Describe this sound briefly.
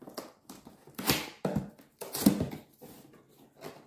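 Cardboard box being opened by hand: irregular scraping and rustling as the lid's tabbed flaps are worked free and the lid lifted, with a few sharper knocks.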